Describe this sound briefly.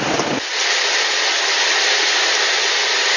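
Hot oil sizzling steadily as pork pieces deep-fry in a wok.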